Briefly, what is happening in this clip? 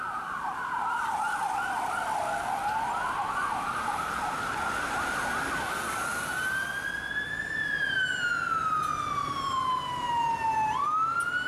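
Emergency-vehicle sirens wailing, two or more overlapping out of step, each rising and falling slowly.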